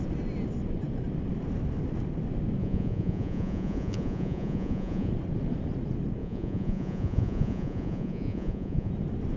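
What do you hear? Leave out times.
Wind buffeting the microphone of a camera on a tandem paraglider in flight.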